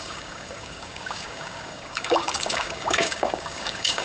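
Shallow creek water trickling. From about two seconds in come several sharp clicks and splashes as a hooked trout is played in close to the net.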